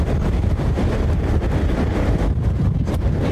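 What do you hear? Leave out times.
Steady low rumble of a moving vehicle's road and wind noise, with wind buffeting the microphone.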